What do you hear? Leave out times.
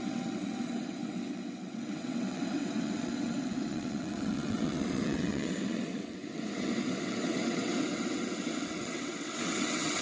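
Xicoy 90 model jet turbine running.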